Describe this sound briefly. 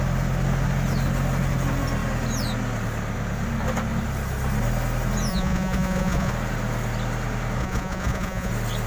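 Case N Series backhoe loader's diesel engine running steadily.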